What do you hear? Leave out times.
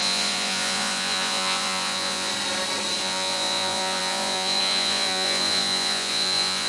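Hexacopter drone's electric motors and propellers whining steadily as it flies low, with a high, slightly wavering tone over the propeller hum.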